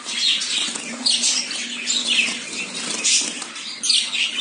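Bengal finches (society finches) calling with short, high chirps that fall in pitch, repeated every half second or so, while a hand tries to catch one of them inside a wire cage.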